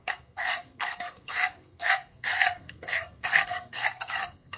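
Metal spoon scraping around a white nonstick frying pan, stirring freshly caramelized sugar syrup in quick, even strokes, about three a second. The scraping stops abruptly near the end.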